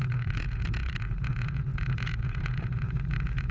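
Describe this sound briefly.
Steady rush of wind and tyre noise from a road bike rolling along an asphalt road at speed. Heavy low rumble from wind on the microphone runs under an even hiss.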